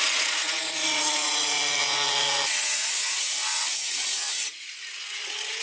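Corded angle grinder cutting through a steel beam of a van's sheet-metal wall, the abrasive disc grinding on metal with a loud, steady whine. About four and a half seconds in it drops to a quieter, thinner whine.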